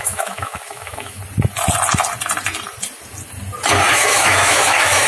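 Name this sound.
stirring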